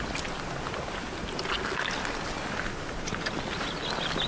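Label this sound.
leaf rustling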